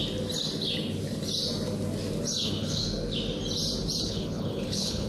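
Small birds chirping in the background: a run of short, high chirps, two or three a second, over a faint steady low hum.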